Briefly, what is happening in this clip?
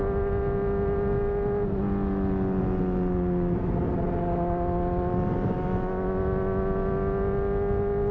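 Honda CBR600RR inline-four engine running through a Hotbodies Stinger slip-on exhaust under way.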